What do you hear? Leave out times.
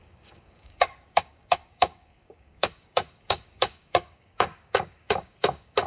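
Claw hammer driving nails into a sawn timber board.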